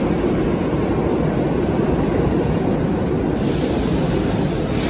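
Steady low rumble of a New York City subway train in an underground station. A high hiss of air comes in about three seconds in.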